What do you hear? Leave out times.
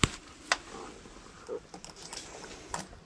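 Meter test probes clicking and tapping against the metal terminals of a capacitor.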